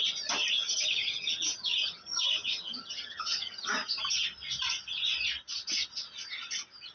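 Many birds chirping and cheeping continuously in high overlapping calls, with a few sharper, louder squawks.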